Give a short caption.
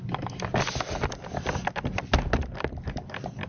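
Handling noise from a webcam-equipped camera or laptop being moved around: a rapid, irregular run of clicks and knocks.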